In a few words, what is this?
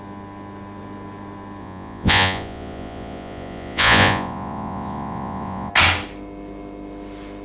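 electrical hum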